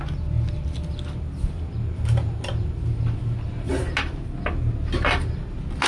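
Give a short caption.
Scattered light clicks and taps of a liquid cooler's CPU water block and its mounting bracket being handled and positioned.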